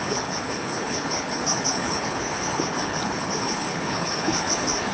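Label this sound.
cricket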